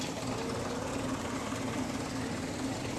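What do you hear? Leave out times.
Sugarcane crusher running at a jaggery unit: a steady mechanical drone from its drive and gearing.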